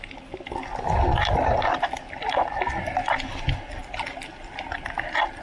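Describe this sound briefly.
Underwater sound picked up by a submerged action camera: irregular clicks and crackles with short swishes of moving water.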